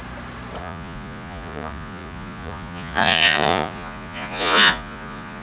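A person coughs twice after gulping ginger ale: a longer, harsh cough about three seconds in and a short one about a second later. The cough is the kind set off by the fizz of the carbonated drink, which he says hurt to chug.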